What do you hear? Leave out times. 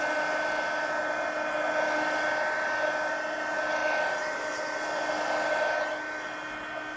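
Handheld electric hot-air dryer running steadily with a fan whine, drying wet paint on a pumpkin.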